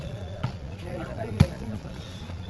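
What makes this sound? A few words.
volleyball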